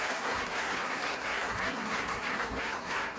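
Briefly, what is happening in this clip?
Audience applauding.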